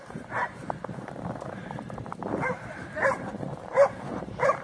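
A dog barking in short, high yaps: a couple near the start, a pause, then a quicker run of yaps through the second half.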